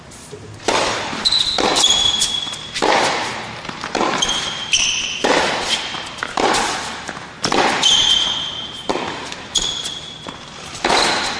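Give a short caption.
Tennis ball struck back and forth by rackets in a rally on an indoor hard court.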